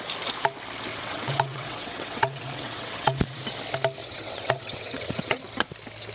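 Tomatoes and green chillies being washed by hand in a steel bowl of water. The water sloshes and splashes steadily, with frequent sharp knocks at irregular intervals.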